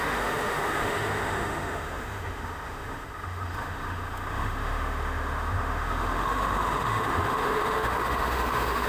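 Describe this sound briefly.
Terex TLB 740S backhoe loader's diesel engine working as the machine pushes soil and loads it into a tipper truck, its revs rising and falling several times with the load.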